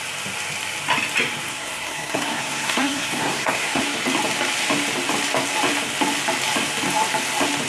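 Chopped capsicum and onions sizzling in oil in a nonstick pan, stirred with a wooden spatula. There are a couple of light knocks about one and a half seconds in, then steady strokes of the spatula over the hiss of the frying.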